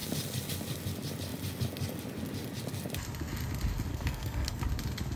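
Prawn-stuffed paratha frying in ghee on a hot tawa, a steady sizzle made of many fine crackles.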